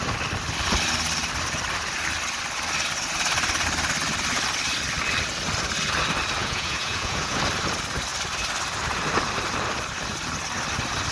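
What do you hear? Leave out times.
Sikorsky UH-60A Black Hawk helicopter running on the ground with its twin turboshaft engines and main and tail rotors turning: a steady mix of turbine and rotor noise, with a faint high whine in the later part.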